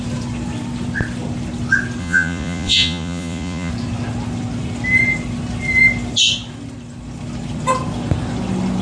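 Steady low hum and running water of a saltwater aquarium's pump and overflow plumbing. Over it come several short, high chirps and whistle-like peeps, and two sharp hissy squeaks about two and a half and six seconds in.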